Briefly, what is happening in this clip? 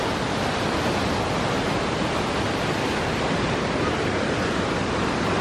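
Steady rush of a waterfall, white water pouring over wide rock ledges, an even roar at constant level with no breaks.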